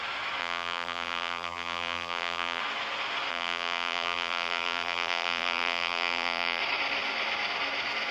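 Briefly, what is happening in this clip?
HO scale model train, an F7 A/B diesel locomotive pair and freight cars, rolling along the track with a steady mechanical whirring and rattling of motor, gears and wheels.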